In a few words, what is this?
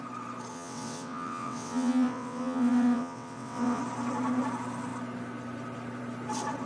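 metal lathe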